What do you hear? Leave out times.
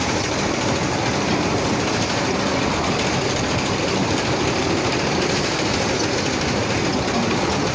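Steady clattering rumble of grain-handling machinery running: a weighing-and-packing machine and belt conveyors bagging grain.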